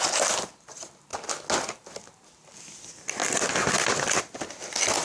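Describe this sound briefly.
Cardboard box of a rubber-band loom bracelet kit being handled and closed up: irregular rustling, crinkling and scraping as the contents are slid back inside.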